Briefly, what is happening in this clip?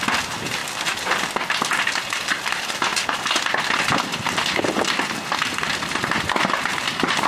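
Burning wooden garden sheds crackling and popping, with the hiss of a firefighter's hose jet playing on the flames.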